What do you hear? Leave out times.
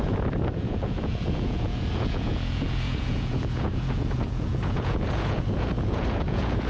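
Wind rushing over a motorcycle-mounted camera microphone at riding speed, with the motorcycle's engine humming steadily underneath.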